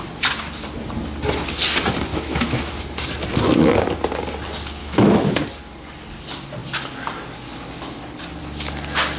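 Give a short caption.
Plastic shopping bag crinkling and rustling in irregular bursts as it is handled and cut open with scissors.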